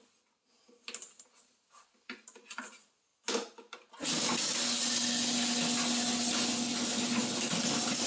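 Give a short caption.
Scattered clicks and knocks of handling.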